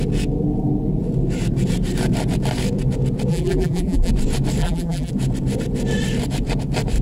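Copper wire scouring pad rubbed rapidly back and forth on a brass bangle, a fast scratchy rasping of many short strokes as the metal is polished to a shine. A dull bump about four seconds in.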